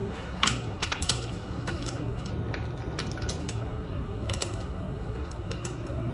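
Scattered light metal clicks and taps as the wing-nut clamps of an All-American pressure canner are swung into place and lightly turned down, opposite pairs in turn, over a steady low hum.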